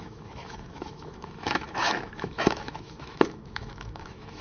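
Cardboard retail box of trading cards being opened by hand: soft rustling and scraping of the lid and flaps, with a few light taps and one sharper click about three and a half seconds in.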